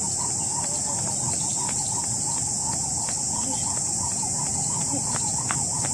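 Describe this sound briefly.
Steady high-pitched insect buzz in trees.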